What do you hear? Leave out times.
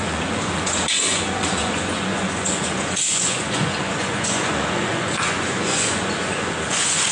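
Close-up eating sounds: instant noodles being slurped and chewed.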